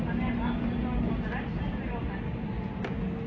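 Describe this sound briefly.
Inside a moving JR Central commuter train: the steady low rumble of wheels running on the rails.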